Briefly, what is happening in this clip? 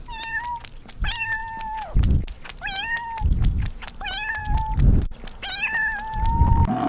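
A kitten meowing over and over: about five high meows.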